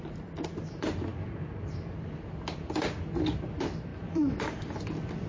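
Plastic clicks and knocks from a toy treasure chest's key lock being turned with a small key and its lid worked open: several sharp clicks, roughly a second apart.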